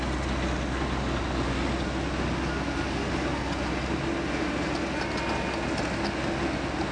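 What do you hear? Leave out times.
Diesel engines of heavy earthmoving machinery, excavators and a telehandler, running steadily.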